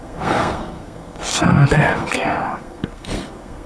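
A man whispering softly in breathy, unintelligible phrases close to the microphone, with a small sharp click about three seconds in.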